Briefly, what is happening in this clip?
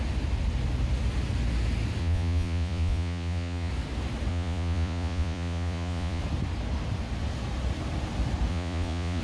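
Heavy rain pouring steadily, an even hiss with a low rumble underneath.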